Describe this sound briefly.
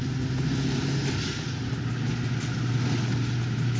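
Toyota AE86 Sprinter Trueno's turbocharged 4A-GE four-cylinder engine heard from inside the cabin while driving, a steady drone over tyre and road noise.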